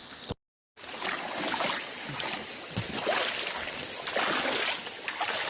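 Water splashing and sloshing in irregular strokes, from people working in shallow river water. The sound cuts out completely for about half a second near the start.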